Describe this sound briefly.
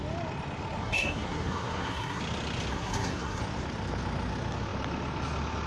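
Motorcycle engine running steadily while it is ridden through town traffic, over a wash of street noise.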